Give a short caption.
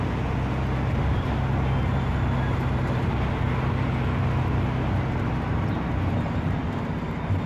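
Air-cooled Deutz F4L912 four-cylinder diesel of an Otokar M-2000 minibus, heard from inside the cab while driving.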